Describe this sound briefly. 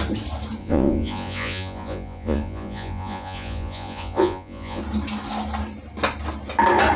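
Washing up at a kitchen sink: water from the tap and dishes clinking, with several louder clatters of plates and cups being handled and set into a plastic dish rack.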